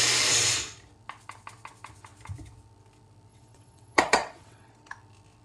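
Magic Bullet blender grinding coffee beans, its motor running with a loud steady whir and cutting off abruptly about half a second in. Light clicks and one sharp, loud knock about three and a half seconds in follow as the cup is handled and lifted off the base.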